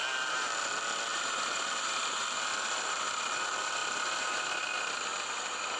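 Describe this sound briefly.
100cc two-stroke kart engine at racing revs, its pitch dipping as the kart lifts off for corners and climbing back on the throttle.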